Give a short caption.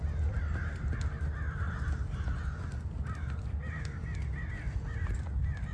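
Horse loping on soft sand footing, its hoofbeats a muffled, uneven low thudding.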